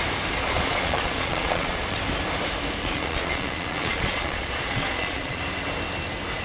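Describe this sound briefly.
Indian Railways express passenger coaches rolling steadily past on the track: a continuous wheel-on-rail rumble with irregular clicks and knocks over rail joints, and short high squeals from the wheels.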